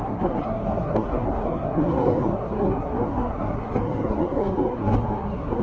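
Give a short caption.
Steady rush of wind on the microphone and tyre noise from an e-bike rolling along a paved path, with highway traffic running alongside.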